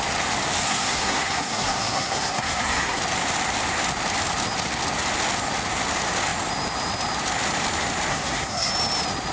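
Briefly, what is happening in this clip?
Single-engine light aircraft's propeller engine and rushing airflow on approach, heard from a camera on the tail.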